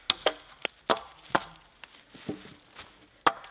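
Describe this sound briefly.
Vintage Norlund hatchet chopping the branch stubs off a wooden pole: a dozen or so sharp, irregularly spaced blows of the blade into wood, with the pole and dry leaves rustling between them.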